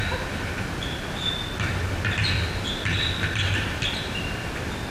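A basketball bouncing on a gym floor, about five or six dull thuds spread unevenly, mixed with several short, high sneaker squeaks from players moving on the court.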